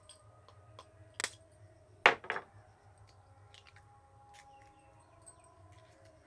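An egg knocked against the rim of an earthenware bowl and cracked open: two sharp knocks close together about two seconds in, among a few lighter clicks.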